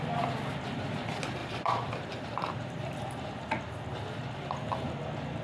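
Knocks and clicks of a ceiling fan's motor housing and down-rod being handled on a wooden workbench as the fan is taken apart: one sharper knock about two seconds in, then a few lighter clicks.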